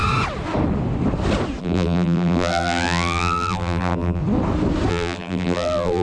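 5-inch FPV quadcopter's motors and propellers whining, the pitch surging up and dropping back with each throttle punch through flips and dives, over a steady rushing noise. The biggest surge comes about two and a half seconds in, with two shorter ones near the end.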